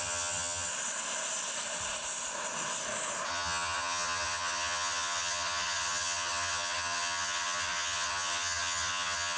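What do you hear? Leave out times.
Brazing torch flame hissing steadily on a cast-iron steam chest casting as the crack is filled with braze.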